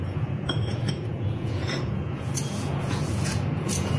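Fingers spreading and mixing dry maize and wheat flour on a steel plate: a faint rubbing, with a few light clicks against the metal.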